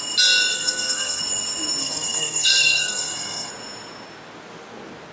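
Altar bell struck twice, about two seconds apart, each stroke ringing bright and high and fading by about four seconds in. It is rung at the elevation of the chalice during the consecration at Mass.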